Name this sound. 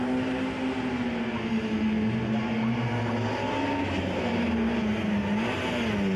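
car engine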